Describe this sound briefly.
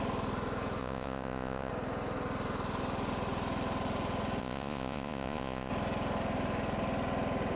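John Deere L100 riding lawn tractor's 17 hp OHV engine running steadily as the tractor drives over grass, with the mower deck off so there is no blade noise.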